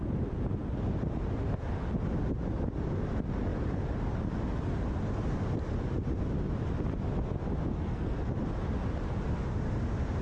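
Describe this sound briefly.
Steady wind rush on the microphone and low road rumble from a car driving along.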